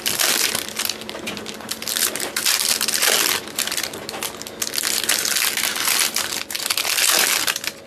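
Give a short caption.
Plastic card-pack wrappers crinkling and tearing as Panini Prizm hobby packs are opened and handled, in irregular bursts.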